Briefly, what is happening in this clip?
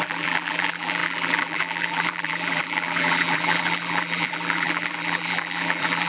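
Ice cubes clinking and knocking into a plastic blender jar.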